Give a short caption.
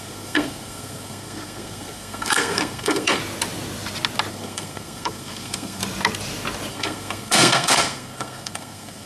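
Plastic clicks, knocks and a brief scrape from a Brother DCP-1510E laser multifunction printer's housing as its scanner unit is lifted and its top cover opened. The sounds come in scattered bursts.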